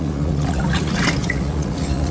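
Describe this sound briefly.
Water being poured and sloshed, with scattered clinks and knocks, over a low steady rumble.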